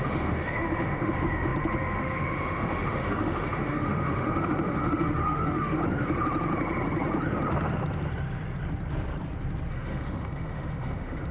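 Honda Africa Twin adventure motorcycle ridden through a muddy puddle and on along a dirt track, engine running steadily under way. From about seven and a half seconds in, light clicking from the stony track joins the engine.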